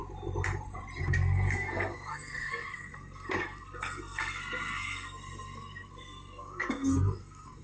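JCB 3DX backhoe loader's diesel engine running while the rear bucket digs soil. There are several sharp clanks from the bucket and arm, and two heavier low surges, one about one and a half seconds in and one near the end.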